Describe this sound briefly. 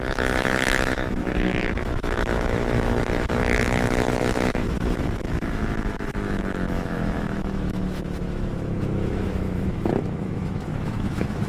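Yamaha NMAX 155 scooter's single-cylinder engine under way, its pitch climbing steadily and falling back several times as the rider accelerates and eases off, over a constant low rumble of wind and road noise.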